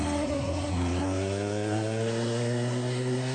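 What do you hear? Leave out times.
Mitsubishi TL261 26cc two-stroke brush cutter engine revved up and held at high speed.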